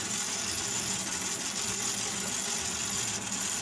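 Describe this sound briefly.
Merkur construction-set model of one engine cylinder running, with crankshaft, camshaft, push rods and rocker arms all turning. Its loose steel strips, nuts and linkages rattle and clink as a steady, dense metallic clatter.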